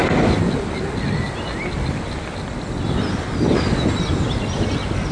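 A passing car's noise fades out in the first half-second. Then comes a quiet outdoor background with birds chirping.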